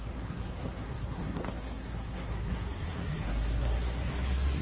radio aporee sound tracks workshop GPS positioning walk part 8